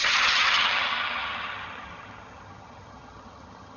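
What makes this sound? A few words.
rifle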